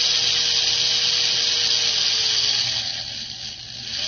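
Small electric motor of an Airfix Royal Scot model locomotive's tender drive running on test leads, its gears and wheels turning with a steady high whirr. It runs fairly quietly, freshly oiled on its gears, armature and axles. It fades about three seconds in and picks up again.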